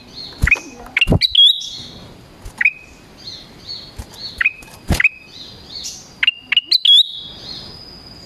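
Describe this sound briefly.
Black-crested bulbul giving many short, sharp downward-sweeping call notes at irregular intervals, some in quick runs of three or four.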